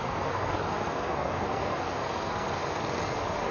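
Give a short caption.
Steady outdoor background noise: an even hiss with no distinct duck calls or splashes.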